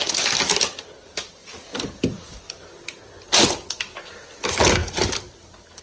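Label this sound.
objects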